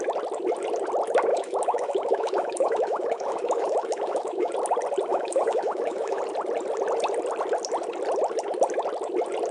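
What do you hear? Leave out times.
Aquarium water bubbling steadily: a dense, continuous stream of small bubble pops and gurgles that keeps an even level throughout.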